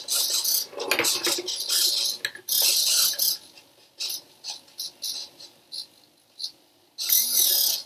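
Small hobby servo motors buzzing in short high-pitched bursts as they tilt a cardboard labyrinth board back and forth, with a few faint clicks in between.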